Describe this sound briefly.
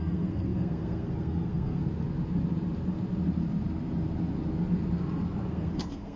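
Large automatic CNC sewing machine for upholstery leather running, a steady, uneven mechanical rumble from its head and frame drive.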